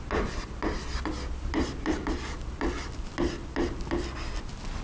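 Stylus writing by hand on the glass of an interactive display screen: a faint run of short scratchy taps and strokes, about two or three a second, that stops a little after four seconds in as the words are finished.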